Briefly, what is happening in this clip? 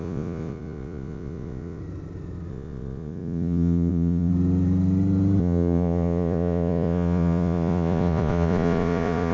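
Honda Nighthawk 750's air-cooled inline-four through an aftermarket 4-into-1 exhaust, heard from the rider's seat.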